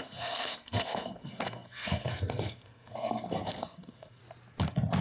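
A bulldog's short, breathy snuffles, repeated a dozen or so times.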